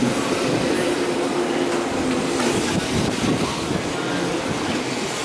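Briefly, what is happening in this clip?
A 581/583-series sleeper electric train pulling slowly into a station platform. It grows steadily louder.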